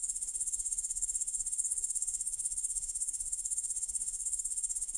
Šlavantai, Lithuania - Grasshoppers
Grasshoppers chirping away in the evening. Recorded with ZOOM H5.